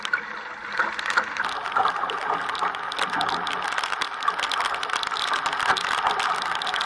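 Water rushing and splashing along an outrigger canoe's hull as it runs downwind through choppy waves, a steady loud wash, with many sharp ticks of water drops striking the camera.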